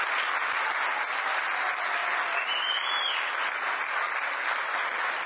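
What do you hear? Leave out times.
Audience applauding steadily.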